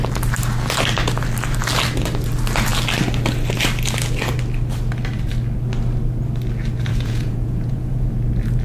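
Rubber-gloved hands twisting and folding a warm mass of pulled sugar dough, with irregular crackling and crinkling. The crackles are dense for about the first half, then thin out to a few faint ticks as the sugar is held still.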